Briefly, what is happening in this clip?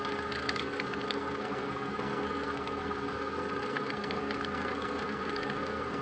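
Metal lathe running at steady speed, its drive giving a constant hum, while a home-made knurling tool presses grooves into a spinning green plastic workpiece with light, irregular scraping and ticking.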